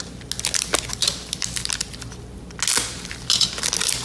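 Foil trading-card pack wrapper being handled and torn open in gloved hands: a run of sharp, uneven crinkles and crackles, loudest about three seconds in and again near the end.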